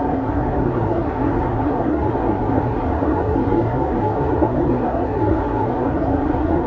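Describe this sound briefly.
Car driving along at a steady pace: an even rumble of road and tyre noise that does not change.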